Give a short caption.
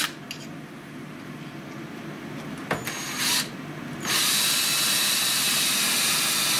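Ryobi 18 V cordless drill running, drilling through a plastic template to spot holes into the metal plate beneath.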